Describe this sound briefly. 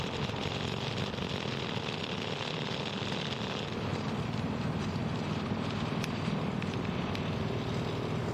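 Homemade three-wheel go-kart being driven, its 6.5-horsepower single-cylinder engine running steadily under load through a small-truck four-speed transmission, with wind noise on the microphone.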